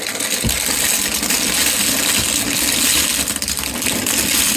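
Dozens of disposable vapes pouring out of a cardboard box, a dense, continuous clatter of small plastic-and-metal sticks tumbling against each other.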